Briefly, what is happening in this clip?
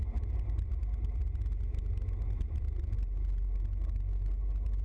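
Steady low rumble of a vehicle driving along a wet road, heard from inside the cab: engine and road noise.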